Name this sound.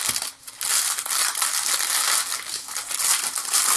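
card pack wrapper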